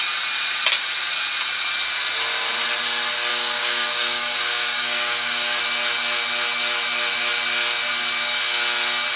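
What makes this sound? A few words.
cotton candy machine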